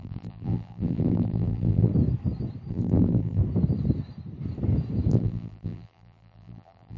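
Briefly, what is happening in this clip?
Gusting wind buffeting the microphone in uneven low surges, with a few short lulls.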